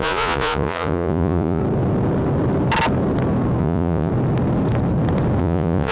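Loud, steady road, wind and engine noise of a police patrol car driving flat out at over 100 mph, picked up by its in-car microphone, with scattered crackles.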